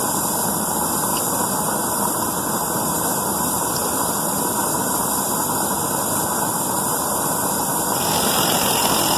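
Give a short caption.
Regner Konrad live-steam locomotive running along garden-railway track.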